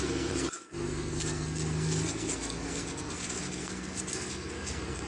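Steady low background hum with faint rustles and taps of hands handling a cardboard craft piece. The sound cuts out completely for a moment about half a second in and again near the end.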